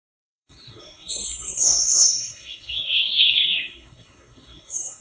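Snowy-browed flycatcher singing: after a second of silence, a short run of high, thin notes, several sliding down in pitch, then one brief high note near the end.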